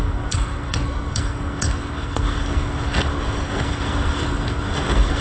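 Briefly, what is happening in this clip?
A tent stake being hammered in.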